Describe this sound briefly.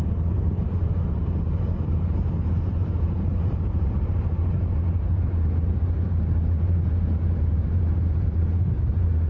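Car engine running while driving, with road noise.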